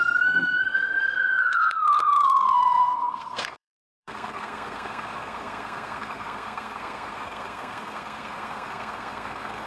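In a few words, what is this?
siren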